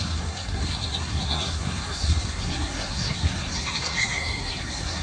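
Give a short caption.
A flock of birds calling with many short, high chirps over a steady low rumble.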